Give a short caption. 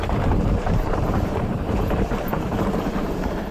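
Polygon Siskiu T8 mountain bike descending loose, rocky trail: tyres crunching and clattering over gravel and rocks with constant knocks and rattles from the bike, and wind buffeting the microphone.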